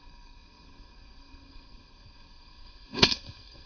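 A golf club striking the ball off the turf on a full swing: one sharp crack a little over three seconds in.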